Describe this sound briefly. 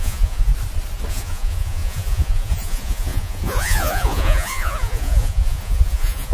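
Nylon tent fabric rustling and a tent door zipper being worked, in irregular bursts of crackling and scraping.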